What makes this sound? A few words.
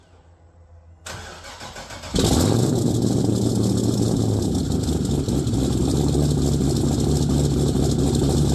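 car engine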